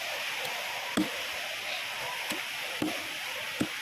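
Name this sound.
cleaver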